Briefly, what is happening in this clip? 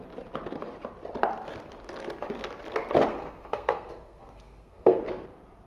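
An action camera's cardboard box and clear plastic packaging being handled and unpacked by hand: irregular rustling and crinkling with several knocks.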